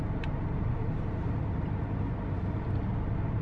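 Steady low rumble of a car running, heard from inside the cabin, with a couple of faint small ticks.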